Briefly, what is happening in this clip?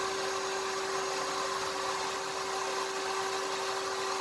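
Router motor on a CNC router table running steadily with a constant high hum.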